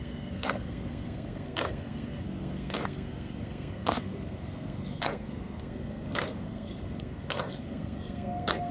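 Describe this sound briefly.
Slow ceremonial marching.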